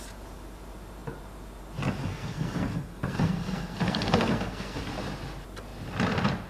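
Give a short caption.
A few light clicks from a hand screwdriver working in an oak cabinet panel.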